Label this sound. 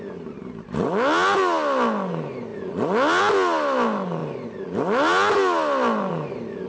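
motorcycle exhaust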